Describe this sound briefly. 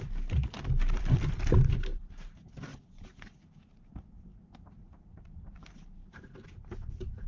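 Unboxing handling noise: cardboard box and inner packaging knocked and slid about in irregular thumps and scrapes.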